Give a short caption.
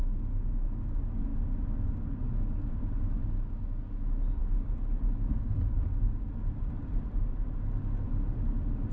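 Steady low rumble of a car being driven, with a faint steady hum.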